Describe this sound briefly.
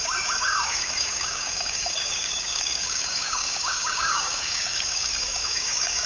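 Rainforest ambience: a brook trickling steadily, with birds calling now and then over a steady high-pitched hum.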